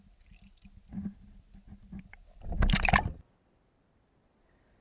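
Water sloshing and gurgling around a camera held at the surface, with a loud burst of splashing about three seconds in. It cuts off abruptly to a faint underwater hush.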